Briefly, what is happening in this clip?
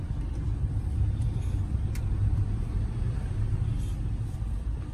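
Car running, heard from inside the cabin: a low, steady rumble.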